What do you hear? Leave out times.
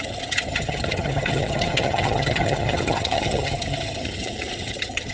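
Scuba diver breathing through a regulator underwater, heard through an action camera's waterproof housing.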